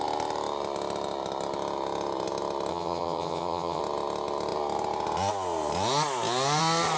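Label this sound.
chainsaw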